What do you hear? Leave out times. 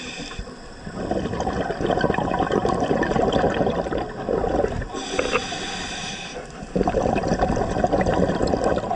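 Scuba diver breathing through a demand regulator underwater.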